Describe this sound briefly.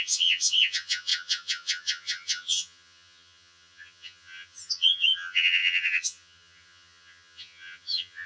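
Songbirds singing.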